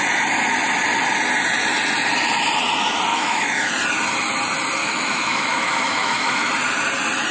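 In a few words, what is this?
heating tool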